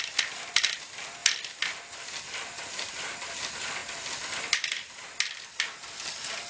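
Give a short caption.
Lego Technic Great Ball Contraption module running: a small Lego electric motor's faint steady whine under the clatter of plastic gears and reciprocating lift bars, with plastic balls clicking against each other and the track.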